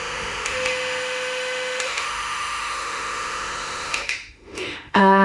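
Mary Kay Skinvigorate sonic facial cleansing brush running with a steady electric buzz, its pitch stepping with a click about half a second in and again near the middle as the strength of the vibration is changed with the plus/minus button. The buzz stops shortly before the end.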